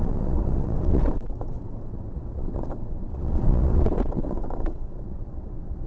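A DN iceboat running fast over smooth lake ice: a loud, low rumble of wind on the microphone mixed with the runners' rumble and scrape on the ice, swelling and easing, with a few sharp clicks.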